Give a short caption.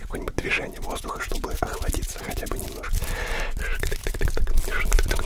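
Close-miked, unintelligible ASMR whispering into a pair of microphones, with many crisp clicks and hand rustles right at the mics.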